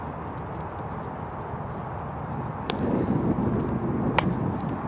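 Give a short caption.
Baseball infield practice outdoors: a few sharp knocks of bat and ball over steady field ambience.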